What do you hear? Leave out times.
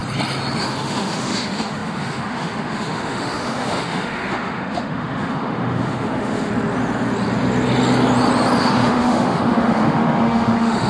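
HPI Savage XS electric RC monster truck on a 2S LiPo driving over grass and pavement.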